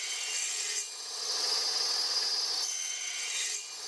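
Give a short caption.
Table saw running and cutting a groove into small wooden blocks.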